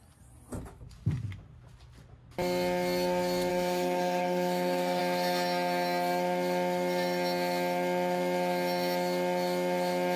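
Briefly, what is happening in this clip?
Bench grinder running at a steady pitch while a small camera housing is ground down to round its shape. The sound starts and stops abruptly and holds level throughout, with a few light handling clicks before it.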